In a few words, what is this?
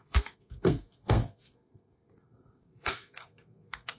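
Lego bricks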